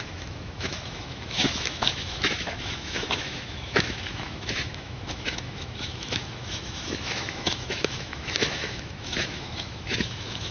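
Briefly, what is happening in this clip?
Footsteps crunching and rustling through dry fallen leaves and twigs on a woodland path, in an irregular run of short crackles.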